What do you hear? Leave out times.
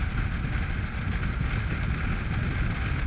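Honda NC700X parallel-twin motorcycle engine running at steady road speed, mixed with wind rushing over the microphone.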